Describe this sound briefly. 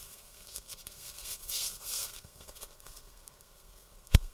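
Crackling, rustling noise laid under a title card.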